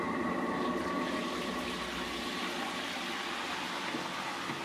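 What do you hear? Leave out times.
Steady roar and hiss of a street-food gas burner with hot oil deep-frying, a faint steady whistle held over the noise.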